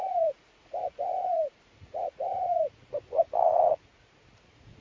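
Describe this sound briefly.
Spotted dove cooing.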